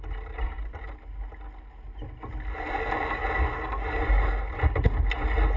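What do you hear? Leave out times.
S2 9.1 sailboat under sail: water rushing along the hull and wind buffeting the microphone, with scattered clicks and knocks of deck gear.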